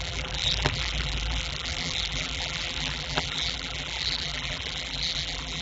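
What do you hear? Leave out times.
Rural field ambience.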